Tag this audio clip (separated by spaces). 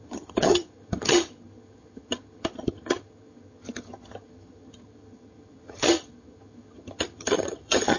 click closing hit impact lid metal small thud